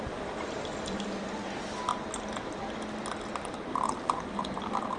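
Brewed tea pouring in a thin stream from a glass gaiwan into a glass pitcher, trickling and dripping, growing more distinct about four seconds in.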